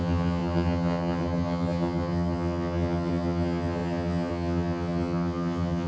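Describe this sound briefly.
Aprilia SX125 supermoto's 125 cc single-cylinder four-stroke engine running under way at steady throttle. Its note climbs slowly.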